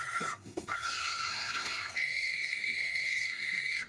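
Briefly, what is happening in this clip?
A small child screaming in a tantrum.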